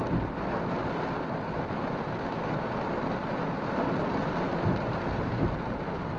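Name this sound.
rain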